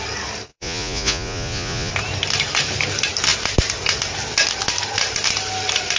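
Mustard seeds sizzling in hot oil and beginning to splutter, with sharp pops that come faster toward the end: the oil is hot enough for tempering.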